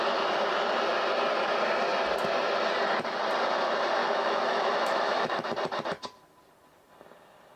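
Portable AM radio's speaker hissing loudly with static while the low-power AM transmitter is without power during a power-supply swap. A few crackles come about five and a half seconds in, then the static drops away as the transmitter's carrier returns on the switch-mode supply, leaving only a faint background hiss.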